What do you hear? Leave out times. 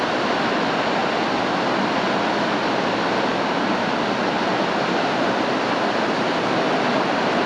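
Heavy tropical rain falling on a tin roof, a loud, steady rush.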